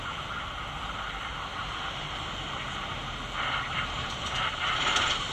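Steady hum of city street traffic. From about three and a half seconds in it is joined by a run of small, irregular mechanical clicks and whirs.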